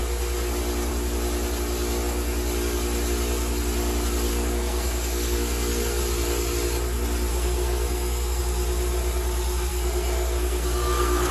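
Delta 6-inch bench grinder running steadily with a wire wheel, its motor humming while a welding ground-clamp cable lug and its bolt are held against the wheel to scrub the connections clean for a good welding ground.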